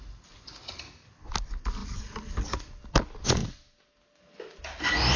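Clicks and knocks of a crashed Geprc Cinelog 35 FPV drone being handled and set back down level on a tiled floor, several sharp taps in quick succession. After a brief hush comes a short loud rush of noise near the end.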